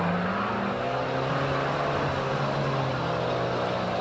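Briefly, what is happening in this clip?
Off-road 4x4's engine revving hard under load, its pitch rising and falling as the throttle is worked.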